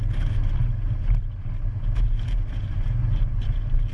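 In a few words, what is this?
motorcycle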